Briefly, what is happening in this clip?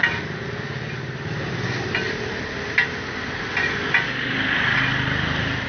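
Chowmein noodles frying and being tossed on a large flat iron griddle with two metal spatulas: a steady sizzle with scraping, and a few sharp clinks of spatula on iron.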